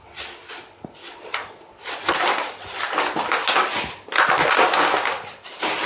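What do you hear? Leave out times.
Polyethylene bag and paper wrapping rustling in irregular bursts as bundles of paper-wrapped cuttings are handled and put into the bag.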